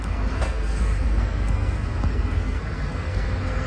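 A steady low background rumble with a few faint clicks.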